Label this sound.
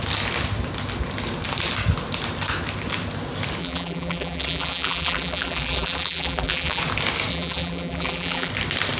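plastic packet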